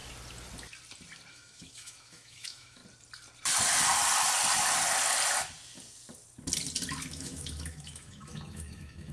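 Rice being rinsed by hand in a clay pot in a stainless steel sink: quiet swishing of grains in water, then the tap running into the pot for about two seconds, loud and hissing. From about two-thirds of the way in comes lower, gurgling splashing as the cloudy rinse water is poured off.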